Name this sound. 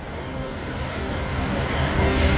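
freight train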